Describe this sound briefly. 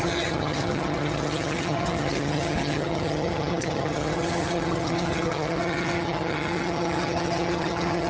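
Boat engine running steadily.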